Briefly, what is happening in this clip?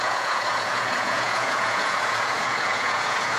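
Model railway trains running on the layout: a steady whirring rumble of small electric motors and wheels on the track.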